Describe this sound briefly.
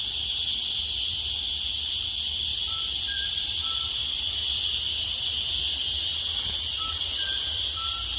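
Steady, high-pitched chorus of insects buzzing without a break.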